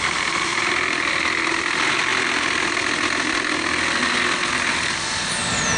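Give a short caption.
Corded reciprocating saw cutting through a plastic snowboard binding.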